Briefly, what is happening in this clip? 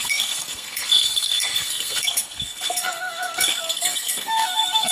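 Goat bells worn by walkers clank irregularly with each step, over a steady high-pitched drone.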